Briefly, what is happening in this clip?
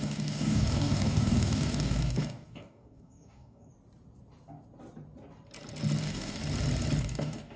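JACK industrial single-needle lockstitch sewing machine stitching lace onto a neckline in two short runs.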